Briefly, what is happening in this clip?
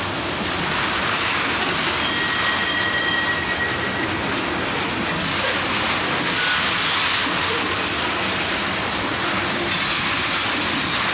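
Ethanol tank cars of a freight train rolling past: a steady rumble and clatter of steel wheels over the rails.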